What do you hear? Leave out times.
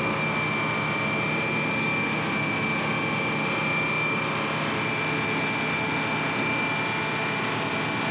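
A machine running steadily with a low hum and a steady high whine over it, unchanged throughout.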